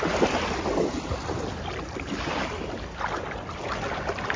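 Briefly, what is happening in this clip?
Legs wading through shallow seawater, with a splash at each stride.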